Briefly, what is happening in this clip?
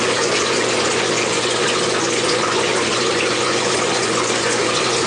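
Aquarium filter running in a terrapin tank: a steady rush of moving water with a low, even hum under it.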